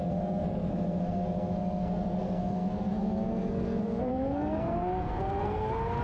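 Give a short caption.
BMW S1000RR inline-four sport-bike engine holding a steady roll.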